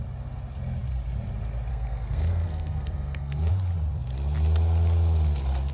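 Off-road 4x4's engine working through brush, revving briefly about two and three seconds in, then a longer rev that rises and falls near the end.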